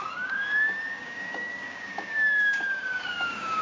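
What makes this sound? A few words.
siren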